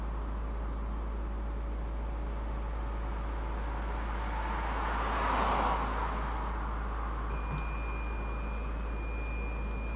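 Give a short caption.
Tram interior at a stop.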